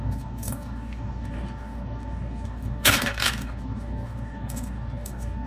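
A brief clatter of quick hard clicks, about three seconds in, as the replacement phone LCD screen assembly is picked up and handled on the repair mat, over a steady faint hum with a thin high tone.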